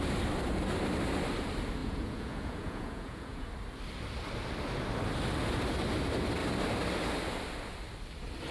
淺水灣, 三芝區後厝里, New Taipei City - Sound of the waves
Waterfront Park, At the beach, Sound of the waves, Aircraft flying through
Sanzhi District, New Taipei City, Taiwan